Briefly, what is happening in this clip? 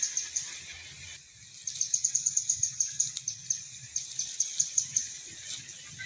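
Outdoor wildlife calls.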